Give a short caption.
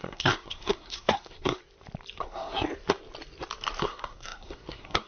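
Ice being bitten and crunched in the mouth close to the microphone: dense, irregular cracks and crunches of breaking ice with chewing between bites.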